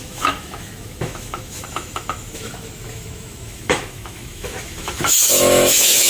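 Light metal clicks and knocks as a vacuum pump is handled and seated against an engine's aluminium timing cover. About five seconds in, a loud steady hiss with a hum starts suddenly and keeps going.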